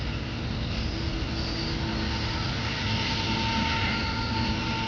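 Boeing 787-8's Rolls-Royce Trent 1000 turbofan engines running at climb power as the airliner climbs away after takeoff: a steady jet rumble. A faint whine joins in about a second in, and the sound swells slightly towards the middle.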